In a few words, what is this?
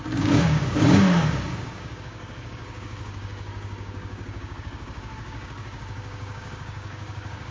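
motorcycle engine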